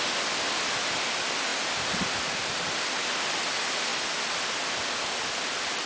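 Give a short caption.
Heavy typhoon rain and wind: a steady, even rushing hiss of downpour.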